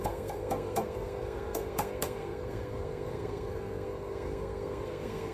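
Slow, regular ticks, about four a second, then a few separate clicks about one and a half seconds in: brine dripping from the clogged drain tube and valve of an Artemia hatching bottle into a ceramic bowl while the valve is worked by hand. A steady low hum runs underneath.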